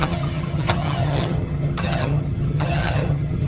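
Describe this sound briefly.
Tow truck's engine running steadily.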